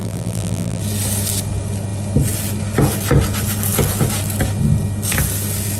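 A wooden spatula knocks and scrapes against a nonstick frying pan as a pancake is worked loose and flipped. It makes a scattered run of light taps over a few seconds in the middle, over a steady low hum.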